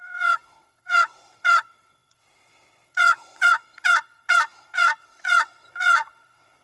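Wooden box call for turkeys, worked by hand to give hen turkey yelps. There are three loud yelps, a pause, then a quicker run of seven.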